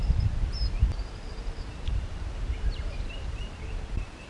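Short bird chirps and whistles over a low rumble that fades out about three and a half seconds in.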